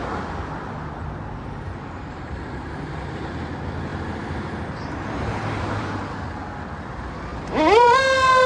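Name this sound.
siren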